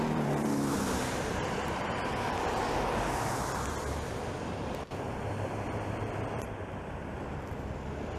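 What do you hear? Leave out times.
Diesel snow removal machinery running: a loader-mounted snow blower casting snow into a dump truck, with truck engines and passing traffic, a steady rushing noise throughout.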